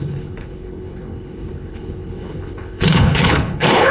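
Air impact wrench hammering in two short bursts about three seconds in, spinning off a tight lower sprocket nut that would not turn with hand wrenches.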